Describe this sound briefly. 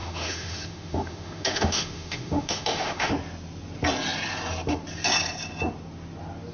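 Spatula scraping and clicking against a metal pan while stirring roasted vermicelli and crushed dry fruits.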